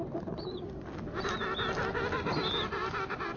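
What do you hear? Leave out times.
King penguins calling in a colony.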